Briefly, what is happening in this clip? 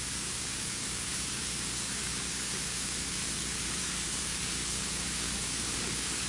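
Steady hiss of old tape noise with a low electrical hum under it.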